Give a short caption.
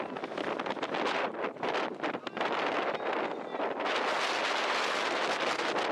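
Wind buffeting the camera microphone: a loud, continuous rush that swells and drops in gusts.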